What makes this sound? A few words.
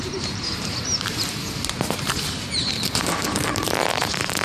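outdoor ambience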